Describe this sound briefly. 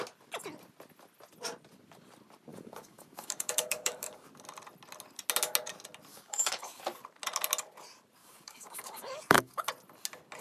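Hand tools working the steel hydraulic fittings of a mini excavator's thumb as a fitting is loosened and turned: repeated short bursts of quick, even ratchet-like clicking.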